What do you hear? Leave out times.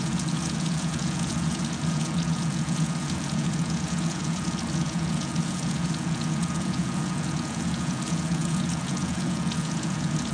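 Fish shallow-frying in oil in a pan: steady sizzling with many fine crackles and pops, over a steady low hum.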